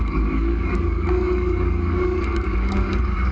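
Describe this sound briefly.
Street stock race car's engine heard from inside the stripped-out cabin, running hard and rising and falling in pitch as it accelerates and lifts around a dirt track.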